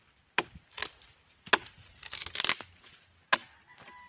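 Bolo knife (sundang) chopping: about five sharp, irregularly spaced strikes, with a short stretch of crackling dry brush a little past the middle.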